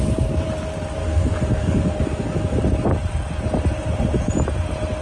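Norfolk Southern train rolling past: a continuous low rumble with frequent short clanks and knocks from the wheels and cars, and a thin steady tone alongside that cuts off near the end.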